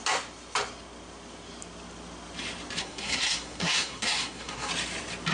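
Squirrel pieces being handled into a stainless steel steamer basket: a few sharp metal clicks in the first second, then short rubbing and scraping sounds, the loudest near the end.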